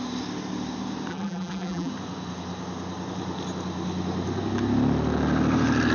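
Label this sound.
diesel locomotive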